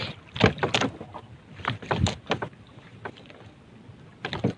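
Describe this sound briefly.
Scattered knocks, rubs and scrapes from a fisherman working a handline over the side of a small bangka (outrigger boat), irregular and faint.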